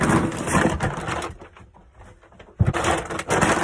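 Grain being poured out for a calf's feed, heard as two bursts of rattling rustle with a short lull between them, the second starting a little under three seconds in.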